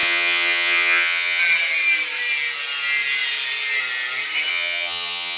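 Angle grinder with its disc in a metal pipe clamped in a vise, the motor's pitch sagging under load and then rising again. The grinding stops abruptly about five seconds in, leaving a softer hiss.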